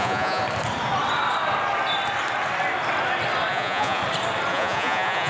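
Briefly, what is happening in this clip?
Busy indoor volleyball hall: many voices talking and calling at once, echoing in the big room, with scattered sharp knocks of volleyballs being struck.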